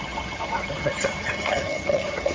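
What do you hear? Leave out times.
Beer being poured from a glass bottle into a tilted glass, very faint.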